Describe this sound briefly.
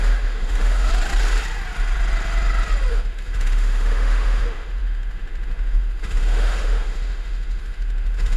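Drift kart motors revving up and down again and again.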